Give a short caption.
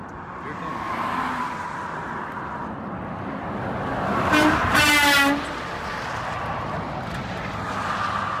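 Truck air horns blowing as trucks pass on a highway.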